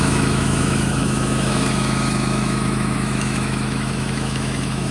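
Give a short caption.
Kawasaki engine of a Tracmow XROT80 remote-controlled tracked slope mower running steadily at working speed while its FLEXCUT head cuts tall grass.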